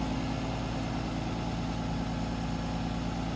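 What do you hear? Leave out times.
Utility bucket truck's engine running steadily at idle, a constant drone that powers the raised aerial boom.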